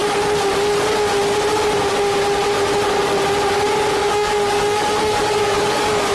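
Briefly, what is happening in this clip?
Loud, steady engine drone: a constant hum over a hiss, its pitch wavering slightly now and then.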